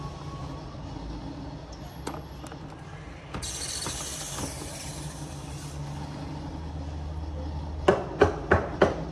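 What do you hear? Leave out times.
Breville Barista Express steam wand purging.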